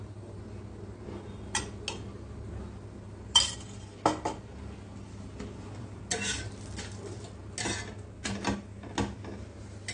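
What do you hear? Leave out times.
A steel spatula scraping and clinking on a tawa as theplas are pressed and flipped, with a steel spoon tapping while oil is added. The clinks and scrapes come irregularly throughout, over a steady low hum.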